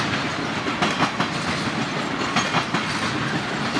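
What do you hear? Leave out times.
Triple Crown RoadRailer trailers of a freight train rolling past close by. A steady rumble of wheels on rails, with frequent clickety-clack clicks as the wheels cross the rail joints.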